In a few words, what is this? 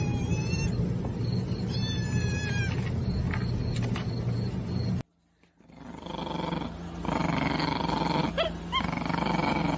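dog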